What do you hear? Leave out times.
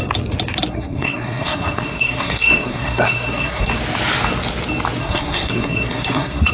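A cat eating from a ceramic bowl, with repeated light, ringing clinks as the metal on its collar knocks against the bowl, and soft chewing.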